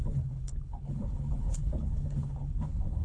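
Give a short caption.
Wind buffeting the microphone on an open bass boat: a low, steady rumble with a faint hum that comes and goes underneath, and a couple of light clicks.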